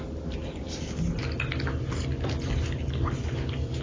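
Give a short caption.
Two cats eating from glass bowls, faint chewing and crunching with small irregular clicks, over a low steady hum.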